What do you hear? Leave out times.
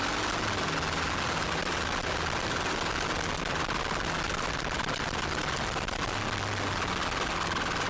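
Motorcycle engine running at speed in a chase, with heavy wind rushing over the microphone. The engine's low note rises and falls as the rider works the throttle.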